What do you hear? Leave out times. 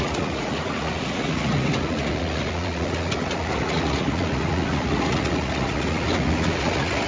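Vehicle engine running steadily as heard from inside the cab while driving, with tyre noise on the wet road and rain on the windshield.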